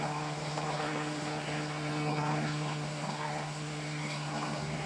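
Steady low engine drone, with faint short chirps now and then.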